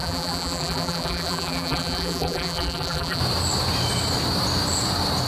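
Insects buzzing steadily at a high pitch over a low outdoor rumble, with one short low sound about two seconds in.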